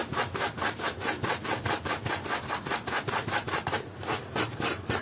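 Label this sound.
scrubbing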